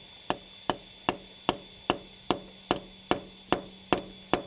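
Light, evenly paced hammer taps, about two and a half a second, on a socket and extension. They are driving a new valve stem seal down onto the valve guide until it seats.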